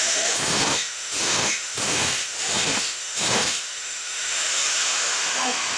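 Handheld angle grinder running at speed with its disc biting into a ceramic floor tile in about five short passes, each a surge of harsher grinding, then spinning on with a steady high whine. The grinder is cutting a round hole in the tile.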